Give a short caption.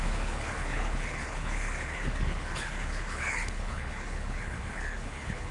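Crows cawing a few times over the steady low rumble of a train rolling slowly through a station, heard from an open coach door.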